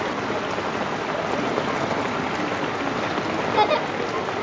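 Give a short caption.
Steady rain falling on shallow floodwater and wet grass, an even hiss throughout.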